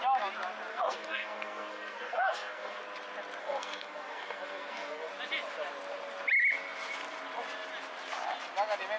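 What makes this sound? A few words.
whistle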